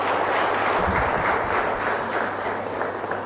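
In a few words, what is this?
audience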